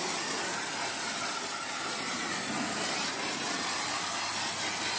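Pressure washer foam lance spraying snow foam onto a car body: a loud, steady hiss that stops abruptly near the end.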